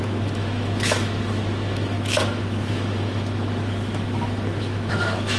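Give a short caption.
Steady low hum.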